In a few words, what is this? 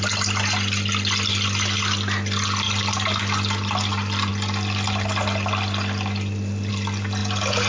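pouring milk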